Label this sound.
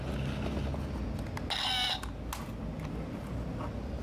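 toy camera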